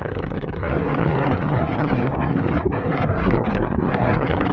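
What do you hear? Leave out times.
Wind buffeting the microphone.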